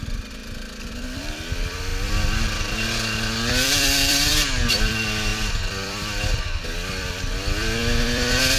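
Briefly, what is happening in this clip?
Enduro dirt bike engine revving up as the bike rides off along a dirt forest track.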